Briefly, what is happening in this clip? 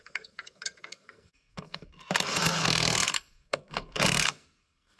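A tractor's front wheel being bolted back onto its hub: scattered metal clinks and knocks from handling the wheel and lug nuts.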